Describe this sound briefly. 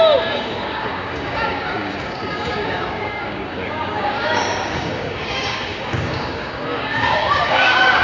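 Volleyball rally in a school gym.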